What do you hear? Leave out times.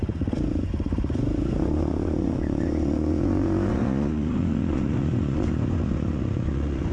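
KTM dirt bike engine running under a rider's throttle, its pitch rising and falling as he accelerates and eases off, heard close up from on the bike. Occasional knocks from the bike over rocks.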